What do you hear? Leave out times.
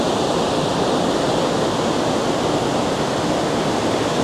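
Water pouring over a dam spillway: a steady, unbroken rush of falling water.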